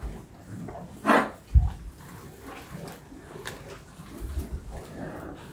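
Beef cattle moving in a barn pen at close range: one short, loud animal sound about a second in, followed right after by a low thump, with quieter knocks and rustling around it.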